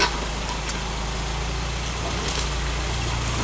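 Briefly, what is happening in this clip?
Suzuki Samurai's engine running slowly in gear as it crawls down a muddy rut.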